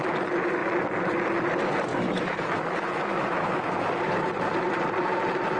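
Wind rushing over the microphone and fat tyres rolling on loose gravel as the Engwe X24 electric bike rides at speed, a steady rush with a faint even whine under it.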